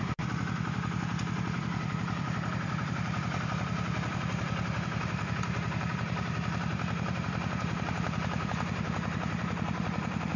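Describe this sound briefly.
Engine of a Big Bull C-1500E tracked mini dumper running steadily.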